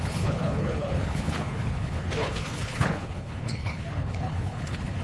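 Voices talking in the background over a steady low rumble, with a few light clicks about two and a half seconds in.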